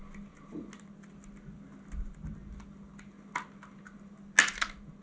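Small plastic clicks and taps of a car's spoiler brake-light housing being handled and taken apart. There is a louder click about three and a half seconds in and a short crackle near the end.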